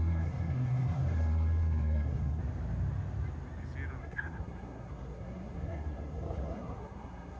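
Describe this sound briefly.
Steady low outdoor traffic rumble.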